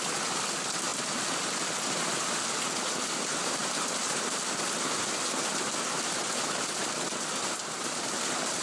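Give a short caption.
Hailstorm: hail and heavy rain falling steadily on wet paving, a dense, unbroken noise.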